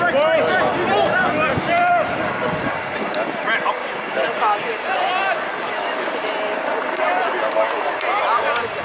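Men shouting calls and encouragement across an open rugby field, too distant to make out the words. A few short, sharp clicks are heard in the second half.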